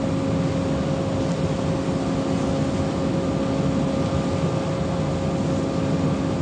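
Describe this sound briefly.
Fire engine running steadily.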